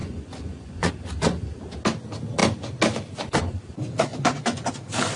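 The dried crust of iceberg slime cracking and crunching as fingers press it in and break it into flakes: a string of sharp, irregular cracks, the loudest just after the start. Near the end the broken pieces crackle more densely as the slime is squeezed in the hands.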